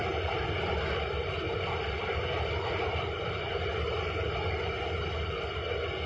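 Smoke-exhausting fire robot's large blower fan running steadily as it blows out a water mist, a continuous even drone with a low rumble underneath.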